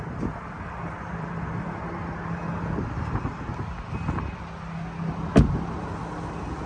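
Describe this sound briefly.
A vehicle engine idling steadily with a low, even hum.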